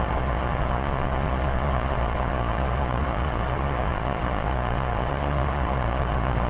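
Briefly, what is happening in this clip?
Concrete mixer truck's heavy diesel engine running steadily, a low, even drone that does not change.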